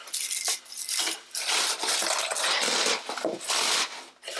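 Paper honeycomb mesh wrapping rustling and tearing as it is pulled off a glass beer bottle, in several bursts, loudest about three to four seconds in.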